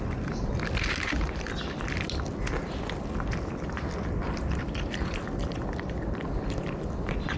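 Two cats eating wet food and dry kibble from a plastic tray: wet chewing and crunching with many short clicks and smacks. There is a denser crunchy patch about half a second in and a single sharp click a little after one and a half seconds in.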